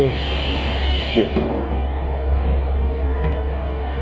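Diesel railcar standing at the platform with its engine idling, a steady low rumble under a fan-like hum, heard as someone steps aboard. A hiss cuts off suddenly about one and a half seconds in, just after a light knock.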